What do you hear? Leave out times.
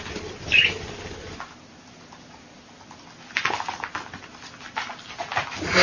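A pet's paws and claws scrabble and skitter on a parquet floor as it chases a budgie.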